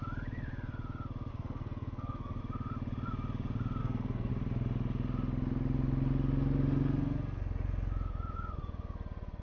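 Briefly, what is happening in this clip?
Royal Enfield Classic 500's single-cylinder engine running steadily while riding, with wind noise over the microphone.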